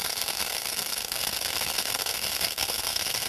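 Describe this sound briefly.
Red Apple P3104 Fire Fighter firework fountain spraying sparks: a steady, dense hiss laced with fast crackling.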